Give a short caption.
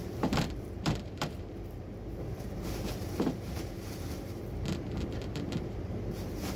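Kitchen counter work: scattered knocks and clatter as a wooden cutting board, a metal slicer and vegetables are handled and set down, two sharp knocks the loudest, over a steady low hum.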